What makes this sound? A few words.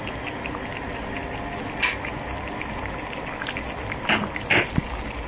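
simmering pan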